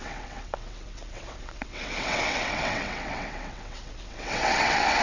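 A person breathing deeply while holding a yoga pose: two long, audible breaths, one about two seconds in and another near the end, with a couple of faint clicks before the first.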